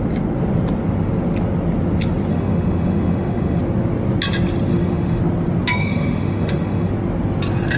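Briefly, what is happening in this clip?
Metal cutlery clinking and tapping against ceramic plates and bowls during a meal: scattered light clicks.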